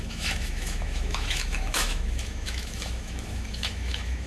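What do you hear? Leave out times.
Green husks being torn and peeled by hand off a small ear of fresh corn: crisp tearing and rustling with a few sharp rips.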